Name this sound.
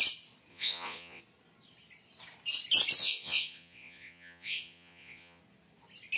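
myna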